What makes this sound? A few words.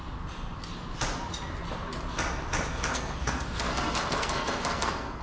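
airsoft gun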